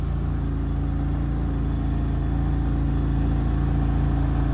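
ATV engine running at a steady low speed while riding, a constant hum that grows slightly louder.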